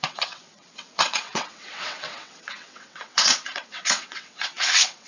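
A Blu-ray case and its slipcase being handled: a string of light clicks, taps and soft rustles, with the sharpest knocks about three and a half and four seconds in.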